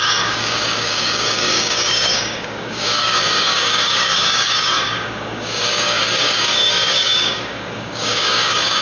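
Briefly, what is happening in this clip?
A diamond dresser truing a newly mounted surface-grinder wheel.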